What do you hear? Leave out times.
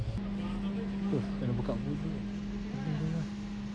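Honda motorcycle engine running as the bike rolls slowly up and stops.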